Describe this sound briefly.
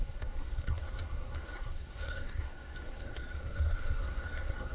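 Skis running through deep untracked snow, with wind buffeting the camera microphone as an uneven low rumble.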